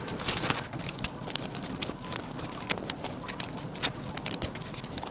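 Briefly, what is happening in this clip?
Dense, irregular clicking and rustling of packing by hand: bagged 3D-printed sander holders and dumbbells being handled and fitted into a shipping box.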